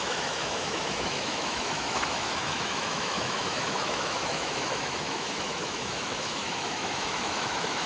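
A flooded woodland creek running fast over rocks, a steady, unbroken rush of water; the stepping stones are submerged under the high water.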